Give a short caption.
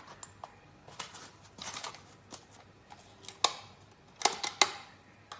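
Handling sounds of a small hinged presentation box with a metal clasp: a string of sharp clicks and taps, about eight, with light rustling between them, as the box is worked and its lid closed.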